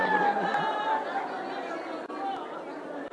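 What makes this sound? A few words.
voice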